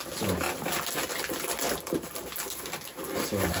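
A cardboard box and its packaging being handled, with soft rustling and one sharp rustle about two seconds in.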